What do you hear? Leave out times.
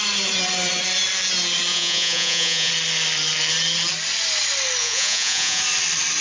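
Angle grinder cutting through a bolt clamped in a vise.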